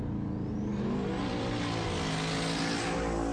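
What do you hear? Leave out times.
Corvette C7 Stingray's V8, with headers and a manual gearbox, accelerating hard. The revs climb and drop at several upshifts, hold steady through a stretch of cruising.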